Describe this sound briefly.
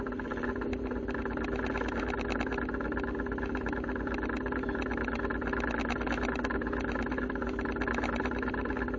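Motorcycle engines idling steadily with an even pulsing beat.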